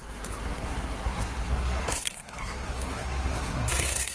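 A bunch of keys on a lanyard jangling and scraping on a concrete path in short bouts, about three times, over a steady low rumble.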